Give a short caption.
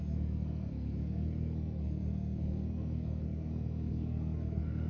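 Rally car engines running steadily, with cars revving and pulling away hard several times; the loudest run-off.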